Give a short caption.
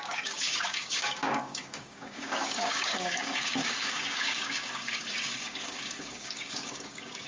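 Water running and splashing as soaked split soybeans are rinsed by hand in a stainless steel bowl in a sink, until the rinse water runs clear.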